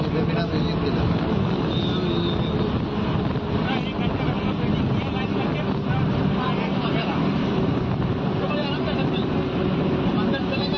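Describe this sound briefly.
Steady engine drone and road noise heard from inside a moving bus, with faint voices in the background.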